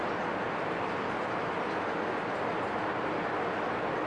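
Steady rushing noise at an even, fairly loud level, with no speech and no distinct strikes or tones.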